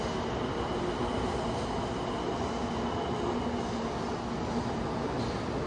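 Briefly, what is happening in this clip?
700 series Hikari Rail Star shinkansen rolling past the platform at low speed: a steady rumble of the cars with a low hum.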